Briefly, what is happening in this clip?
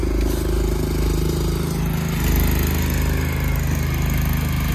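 A car running: a steady low engine and road rumble, with a few sharp clicks or knocks.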